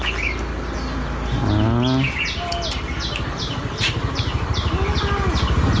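A small bird chirping repeatedly: short, high, falling chirps about three a second through the second half, over a low steady hum.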